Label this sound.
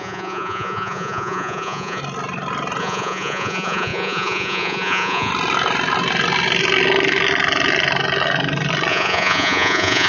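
speedboat engine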